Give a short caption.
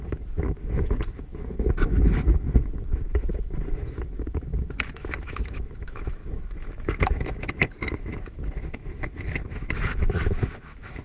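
Scraping, rustling and scattered clicks from a climber sliding down rock on his seat: trousers and gloves rubbing on the stone and a trekking pole tapping against it, picked up by a body-worn GoPro Hero3, over a low wind rumble on the microphone.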